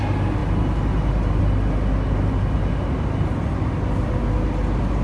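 Steady low machinery rumble from an automatic paint line, its booth and conveyor plant running continuously.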